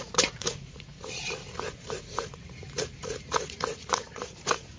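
Metal slotted spoon scraping and knocking against a stainless-steel bowl, about three strokes a second, as cooked dough is scooped from one bowl to another.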